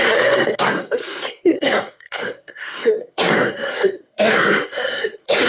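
A woman coughing in a long fit of about ten short, rough coughs in bouts, a chesty cough from recovering from influenza A.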